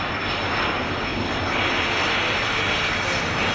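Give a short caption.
Twin-engine Airbus A330 jet airliner rolling out down the runway just after touchdown, its engines making a loud, steady roar.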